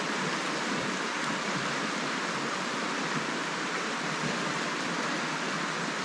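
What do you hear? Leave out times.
Steady rush of flowing river water, an even hiss that holds unchanged throughout.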